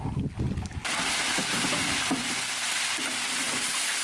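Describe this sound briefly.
Fish heads frying in hot oil.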